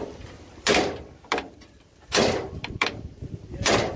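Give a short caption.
Steel hammer blows on a truck's steering arm at the ball joint of the steering linkage.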